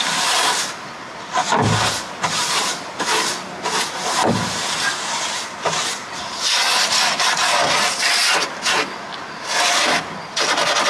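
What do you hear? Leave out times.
Abrasive rubbing and scraping on wood in uneven stretches of strokes, with pauses between them and a few sharp knocks.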